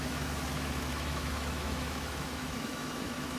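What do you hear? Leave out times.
Steady engine hum from airport apron machinery, a low constant drone under an even noise that holds throughout with only brief dips.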